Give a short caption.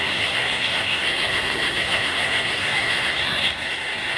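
HO-scale model diesel locomotives and freight cars running along the track, making a steady mechanical whirring and rattling from wheels and gear drives.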